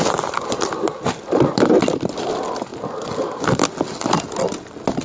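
Dry twigs and brittle dead wood crunching and snapping in a run of irregular sharp cracks, the loudest about five seconds in.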